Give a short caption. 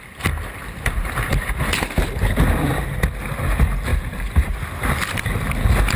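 Kayak paddle strokes dipping and splashing on calm river water.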